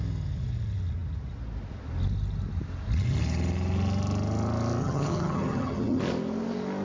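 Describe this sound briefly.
Audi RS6 C7's twin-turbo V8 through its stock exhaust with catless downpipes.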